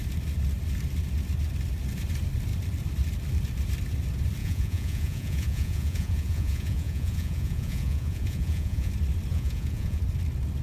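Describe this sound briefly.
Steady low rumble inside the passenger cabin of a KTX high-speed train running at speed. The rumble is unchanging throughout.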